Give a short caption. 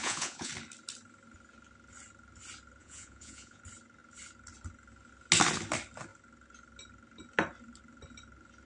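Hands wrapping banana in a spring-roll wrapper on a paper-lined plate: soft rustling of the wrapper and paper.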